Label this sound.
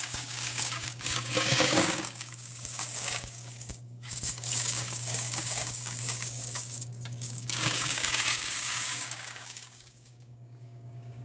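coins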